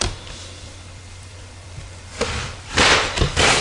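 Tarot cards being dealt onto a cloth-covered table: a light tap at the start, then a louder rustle and slap as a card is slid off the deck and laid down about three seconds in.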